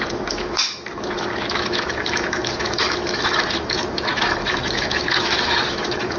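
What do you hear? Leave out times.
Water pouring from a plastic bottle into the Click & Grow Smart Herb Garden's water reservoir, splashing unevenly as the tank fills.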